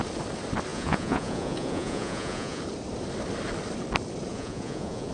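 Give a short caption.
Wind rushing over the camera microphone of a skier gliding downhill.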